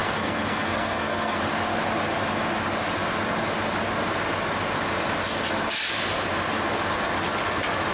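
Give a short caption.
Steady heavy machinery noise from a container crane and the split headblock hanging from its hoist ropes.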